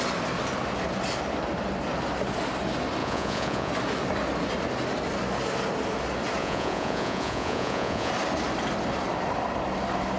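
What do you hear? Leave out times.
Loaded ethanol tank cars rolling past close by: a steady rumble of steel wheels on the rails, with a clickety-clack of wheels over the rail joints.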